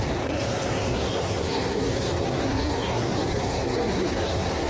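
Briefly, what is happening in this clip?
Steady outdoor background hiss, with faint short chirps and a few small ticks scattered through it.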